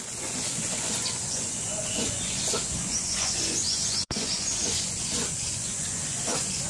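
Cats squabbling, with short low growls.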